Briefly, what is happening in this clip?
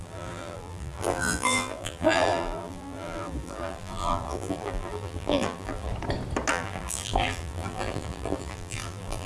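A metal spoon and fork clinking and scraping against a ceramic bowl of noodle soup, with noodles being slurped and eaten between the clinks.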